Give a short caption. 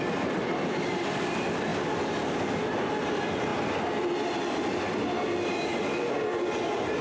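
Double-stack intermodal well cars of a freight train rolling past close by: a steady, loud noise of steel wheels running on the rails, with brief high squeals here and there.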